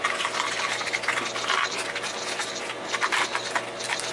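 Small cardboard battery box being opened by hand and a small plastic bag pulled out of it: faint scattered clicks and crinkles of the packaging, with a few slightly louder clicks spread through.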